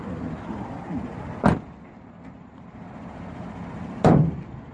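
Two sharp thuds from the body of a 2014 GMC Sierra pickup, about two and a half seconds apart, the second louder: its doors or panels being shut.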